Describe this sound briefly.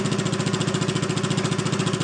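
SYM GTS 300i scooter's single-cylinder four-stroke engine running through an aftermarket Giannelli full exhaust system.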